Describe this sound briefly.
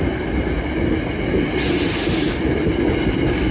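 NJ Transit commuter train passing close by: the coaches' wheels clatter and rumble over the rails.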